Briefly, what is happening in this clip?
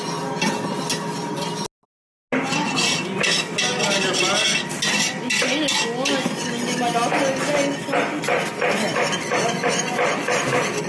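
Wire whisk stirring cooking caramel in a stainless steel pot, its wires clicking and scraping rapidly against the metal.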